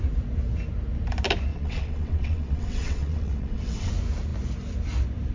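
Passenger train running slowly into a station, heard from inside the carriage as a steady low rumble, with a brief high squeal about a second in.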